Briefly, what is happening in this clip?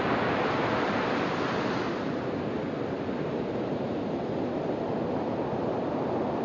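Ocean surf: waves breaking and washing in a continuous rushing noise, surging and easing.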